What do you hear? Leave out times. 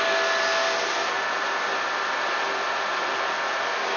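An electric blower-type power tool runs steadily with a whoosh of air and a steady motor whine.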